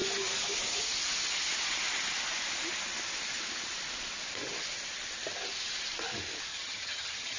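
Masala water poured into hot oil and spiced wild potatoes in a steel kadhai, sizzling loudly and gradually dying down. A steel ladle stirs the pan, with a few light clinks in the second half.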